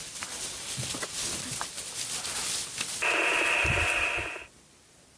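Dry grass crackling and rustling as a herd of Cape buffalo walks through it, then a louder harsh breathy hiss for about a second and a half, with a low thump in it, that cuts off suddenly.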